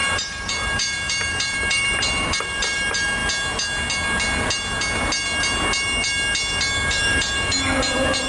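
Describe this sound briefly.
Grade-crossing warning bells ringing at the railroad crossing, an even, rapid repeating strike over a steady ringing tone, with a faint rumble of rail traffic underneath.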